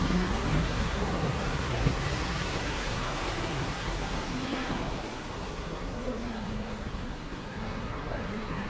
Zürich West, Schweiz - Bahnhof Hardbrücke, Gleis 2
Bahnhof Hardbrücke, Zürich, Gleis 2